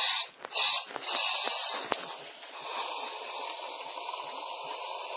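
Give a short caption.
Upside-down air duster can spraying its liquid propellant into a plastic cup of water to freeze it: loud hissing in repeated bursts.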